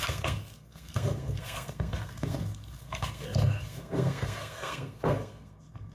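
Metal utensil scraping and knocking against a stainless steel bowl while stirring sticky potato dough, in irregular strokes with two sharper knocks a little after halfway and near the end.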